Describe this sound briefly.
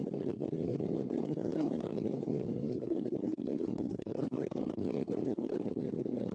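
Steady wind noise rumbling on an outdoor nest-camera microphone.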